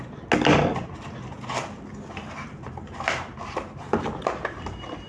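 Cardboard packaging being handled and opened: a run of short scrapes, rustles and sharp clicks as a parcel is cut open and the product box is slid out. The loudest stroke comes about half a second in.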